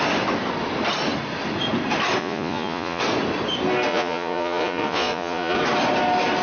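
Ballast hopper cars of a slow freight train rolling past, steel wheels clicking over rail joints about once a second over a steady rumble. About halfway through, a steady chord of train-horn tones joins in and holds for a few seconds.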